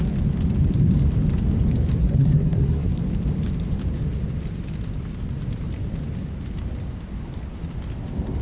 a continues artillery of thunderstorms, rolling ceaselessly for an entire evening, fading in and out, triggering car alarms